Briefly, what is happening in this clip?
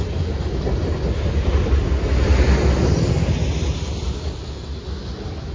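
Hopper cars of a CSX coal train rolling past over a grade crossing, wheels rumbling and clacking over the rail joints.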